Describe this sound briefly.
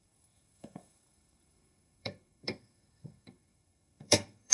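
Small hammer striking metal: a few scattered taps.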